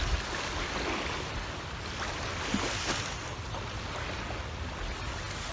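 Gusty wind, with a low rumble on the microphone near the start, over small choppy waves lapping at the river bank.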